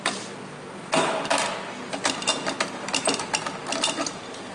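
Hand pop-rivet tool at work on blind rivets: a string of sharp metallic clicks and snaps, the two loudest a little over a second in, followed by a quicker run of lighter clicks.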